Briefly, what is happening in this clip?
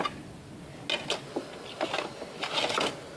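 Handling noise.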